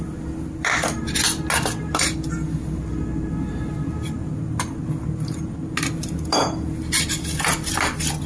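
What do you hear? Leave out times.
Steel spoon clinking and scraping against a small stainless steel bowl as cornflour is spooned in and stirred with water into a slurry.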